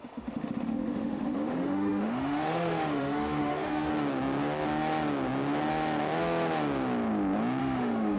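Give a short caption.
Car engine running with its carburetor removed, fed gasoline by hand from a syringe straight into the intake manifold.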